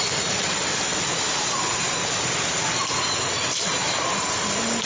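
Outdoor insect drone: a steady, very high-pitched hum from insects, with faint short falling chirps about once a second and a few soft clicks.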